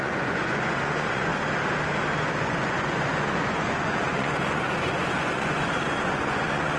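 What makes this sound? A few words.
heavy truck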